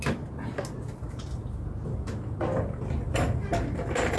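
Wooden pestle knocking in a clay mortar while pounding papaya salad: a run of about ten short, uneven knocks, the loudest about four seconds in.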